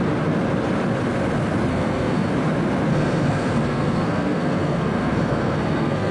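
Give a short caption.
Renfe Cercanías electric commuter train moving along the platform, its running noise steady throughout.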